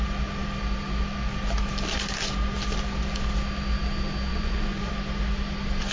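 Hands handling plastic model-kit parts and a glue bottle on a newspaper-covered workbench: two short bursts of rustling and light plastic clicks, about two seconds in and near the end, over a steady low electrical hum.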